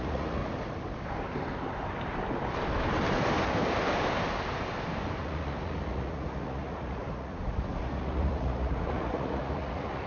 溪邊海水浴場, Jinhu Township - At the beach
At the beach, Sound of the waves
Zoom H2n MS+XY
福建省, Mainland - Taiwan Border, 3 November